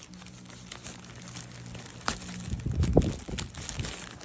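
Clear plastic wrapping of a pack of parchment liners crinkling and crackling as it is handled, with a louder low rumble of handling about two and a half seconds in.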